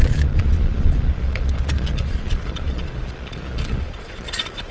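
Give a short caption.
Loose steel saw chain on a Stihl chainsaw's bar.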